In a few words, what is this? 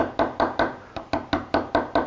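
hammer and chisel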